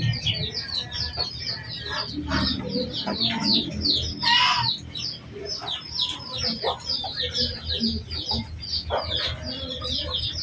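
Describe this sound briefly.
Many small birds chirping fast and without pause, with a chicken clucking now and then.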